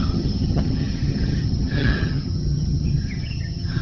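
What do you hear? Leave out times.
Insects droning steadily on one high pitch, with short bird chirps scattered through and a low rumble of wind on the microphone that swells in gusts.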